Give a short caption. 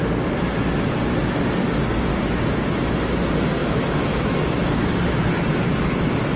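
LIRR M3 electric multiple-unit train standing at the platform with a steady loud hum of its running equipment.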